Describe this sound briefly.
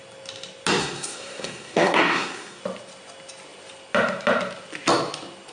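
Irregular light clicks and taps of 3D-printed plastic frame parts and small screws being handled and fitted together by hand, about seven in all, over a faint steady hum.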